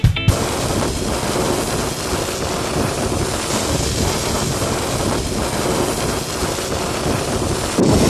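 Steady rushing noise with no pitch or rhythm, growing louder about seven and a half seconds in and cutting off abruptly.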